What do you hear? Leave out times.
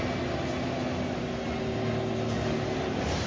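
Mercedes-Benz O345 city bus running under way, its engine note stepping between pitches over a steady rattling rumble.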